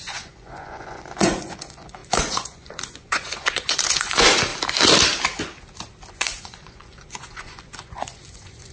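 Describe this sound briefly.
Plastic piping bag crinkling and slime crackling as the slime is squeezed out by hand, in two bouts of dense crackles.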